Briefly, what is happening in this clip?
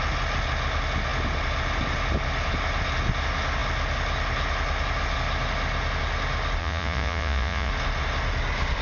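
Heavy diesel engine idling steadily, a constant low engine sound with no change in speed.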